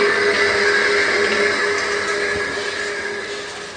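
A steady hum with one held tone over a faint hiss, fading away over the last second or two.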